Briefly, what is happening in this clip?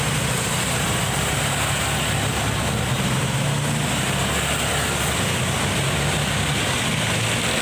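A motorcycle being ridden: a steady low engine hum under loud, even wind noise rushing over the microphone.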